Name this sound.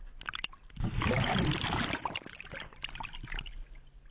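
diver bubbles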